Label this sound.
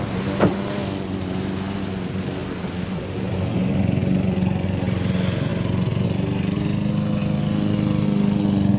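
drone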